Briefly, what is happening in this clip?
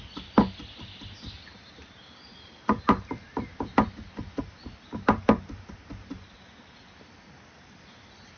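Large kitchen knife chopping on a wooden cutting board in quick runs of strokes, with short pauses between runs.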